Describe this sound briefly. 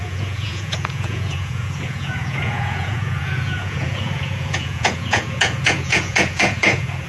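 Hammer striking bamboo slats on a coco lumber cage frame.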